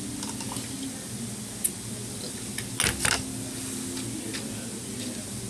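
A plastic drinking cup set down on a hard surface: one sharp knock about two and a half seconds in, then a smaller one just after.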